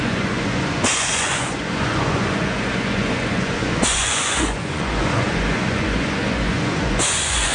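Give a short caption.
A man breathing out sharply through his mouth on each repetition of a dumbbell stiff-leg deadlift.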